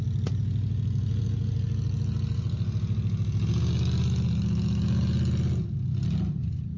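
LS-swapped 6.0 V8 of a lifted Jeep Wrangler YJ, running on headers, pulling through deep water. The throttle comes up and the engine gets louder about three and a half seconds in, then backs off about five and a half seconds in.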